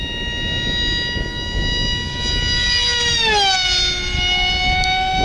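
ParkZone F-27C Stryker, an electric RC flying wing, flies past overhead with its motor and propeller whining at a steady pitch. The whine is loudest and drops in pitch as it passes, about three seconds in, and cuts off about a second before the end.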